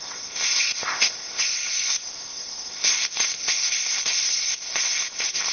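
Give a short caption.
High-voltage sparks buzzing at a flyback transformer's output, driven by a 555-based ignition coil driver, over a steady high-pitched whine. The buzzing comes in two bursts.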